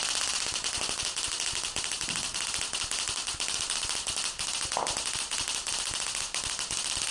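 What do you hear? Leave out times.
High-voltage spark discharge device crackling.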